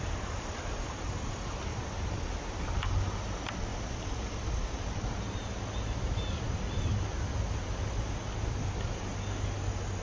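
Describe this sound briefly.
Outdoor field ambience: a steady faint high-pitched drone like insects, over a low wind rumble on the microphone.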